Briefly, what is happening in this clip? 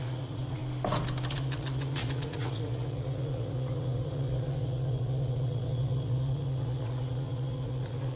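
Steady low machine hum.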